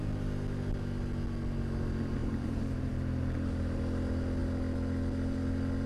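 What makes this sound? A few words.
motorcycle engine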